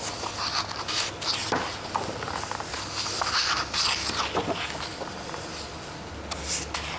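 Pages of a large hardcover art book being turned and smoothed by hand: faint paper rustling and brushing in short bursts, with a few soft taps, the busiest stretch about halfway through.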